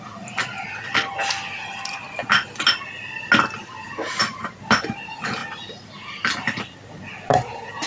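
Pieces of slate stone clinking against each other and a glass bowl as they are handled and dropped: scattered sharp clicks, with the loudest knock about seven seconds in.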